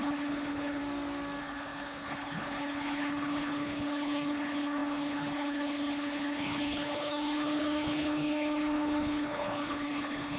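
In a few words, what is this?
fly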